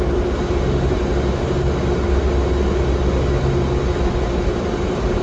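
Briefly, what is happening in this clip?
Steady background hum and hiss, like a fan or air conditioning running, with one constant mid-low tone and a low rumble throughout.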